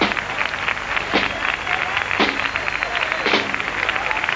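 Large crowd clapping in a dense, continuous patter, with a louder sharp beat about once a second and a few faint voices.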